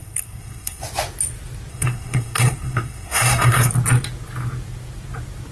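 Light metallic clicks and clinks of a hex key and small steel parts being handled on a mini lathe's compound slide during reassembly. The clicks are scattered, the sharpest about two and a half seconds in and a quick run of them around four seconds, then it fades.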